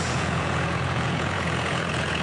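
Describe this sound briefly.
Kenworth tipper truck's diesel engine running steadily at low speed as it drives slowly past.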